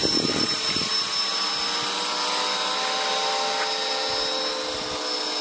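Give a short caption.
Radio-controlled model helicopter (scale Hughes 500) in flight, its motor and rotor making a steady high whine that glides up and down in pitch as it manoeuvres.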